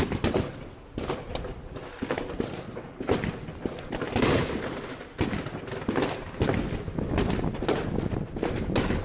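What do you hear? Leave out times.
Fireworks going off without a break: many bangs and crackles overlapping, several bursts at once.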